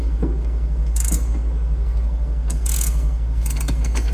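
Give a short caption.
Ratchet with a hex bit socket clicking in short, irregular runs as it works the Allen-headed bolts behind a rear brake caliper carrier, over a steady low hum.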